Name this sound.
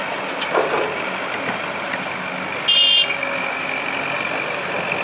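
tractor engine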